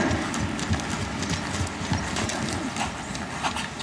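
Ridden horse's hoofbeats on a sand arena, a loose run of irregular soft knocks.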